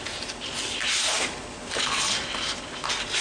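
Sheets of patterned scrapbook paper sliding and rustling against each other and across a wooden tabletop as they are shuffled, in a few short swishes.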